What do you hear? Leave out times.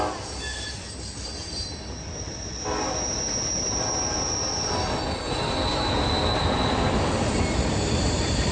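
Norfolk Southern freight cars rolling steadily past, their steel wheels squealing in high, shifting tones that come and go over the rumble of the train.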